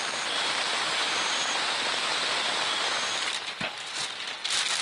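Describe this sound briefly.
Heavy rain falling steadily on a tent's fly and clear vinyl window.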